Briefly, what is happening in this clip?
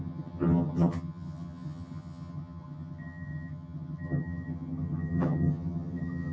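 Siemens Avenio tram with a steady low hum and several sharp knocks.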